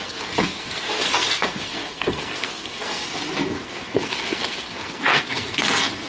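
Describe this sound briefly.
Leafy branches rustling and crackling as goats pull at the greens, with a few sharp knocks on the hard floor.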